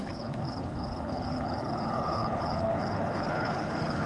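Low steady rumble of wind and distant thunder from the storm, with night insects chirping in a regular high rhythm, a little under three chirps a second.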